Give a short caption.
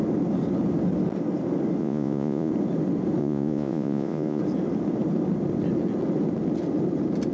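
Cabin noise of an Airbus A319-132 accelerating down the runway on its takeoff roll, with its IAE V2500 turbofans at takeoff thrust: a steady, loud, low rushing noise with the rumble of the wheels on the runway.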